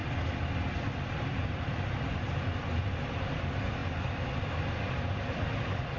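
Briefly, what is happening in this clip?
Steady low rumble of a kitchen ventilation fan running over a charcoal fish grill, with a few faint clinks of metal skewers.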